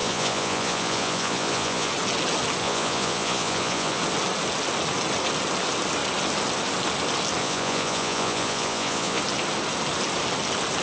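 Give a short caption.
Heavy rain falling steadily: a bright, even hiss of dense rainfall with no letup.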